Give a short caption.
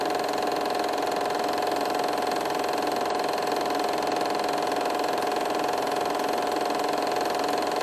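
8mm film projector running: a steady mechanical whir with a constant hum, unchanging throughout.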